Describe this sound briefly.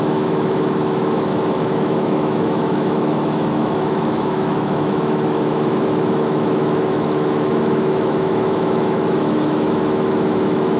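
Cessna light aircraft's piston engine and propeller droning steadily at constant power, the pitch holding level throughout.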